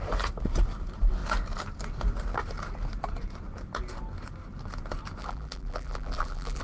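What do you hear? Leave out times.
A sealed Bowman's Best trading-card hobby box being opened by hand: plastic shrink-wrap crinkling and tearing, and cardboard and a paper insert rustling and sliding, with many scattered short ticks and scrapes.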